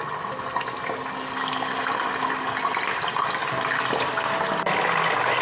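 Chicken pieces frying in hot oil in a pan, a steady sizzle with scattered crackles and spits, growing louder about four and a half seconds in.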